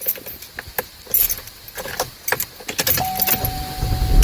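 Keys jangling and clicking in the ignition of a 2016 Chevy Impala. The key is turned about three seconds in: a steady whine comes in, then the engine cranks and catches near the end on a cold start.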